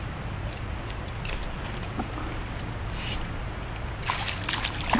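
A hooked rock bass splashing and thrashing at the surface of a calm creek, a dense crackle of small splashes starting near the end. A few isolated ticks come before it, over a steady low murmur.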